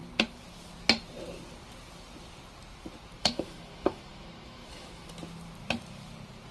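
Wooden spoon stirring fried rice in a ceramic-coated pot, knocking sharply against the pot about six times over a steady low hum.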